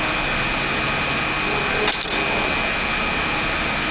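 A small hard object, such as a modelling tool, is set down and clatters briefly on a granite worktop: a quick cluster of bright clicks about two seconds in.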